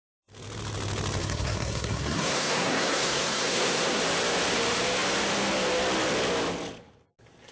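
A car engine revving: a low, steady run for the first couple of seconds, then its pitch climbs about two and a half seconds in and holds high under a thick rush of noise, fading out about seven seconds in.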